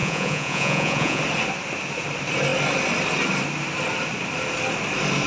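Automatic industrial sewing machine stitching Velcro onto a back pocket, its motor running in repeated bursts of about a second over steady machine noise.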